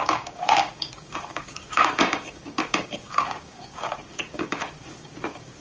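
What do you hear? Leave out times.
A person biting and chewing a lump of chalk: many small sharp crunches as it is ground between the teeth.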